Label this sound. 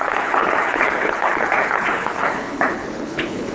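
applause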